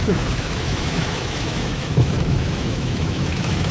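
Sandstorm wind driving sand against a moving car's windscreen and body, heard from inside the cabin as a steady, dense hiss over a low rumble, with one short knock about two seconds in.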